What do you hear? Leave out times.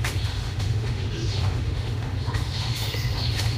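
Small birds chirping on and off.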